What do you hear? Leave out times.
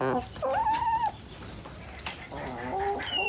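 Chickens clucking close by, a string of short and longer calls.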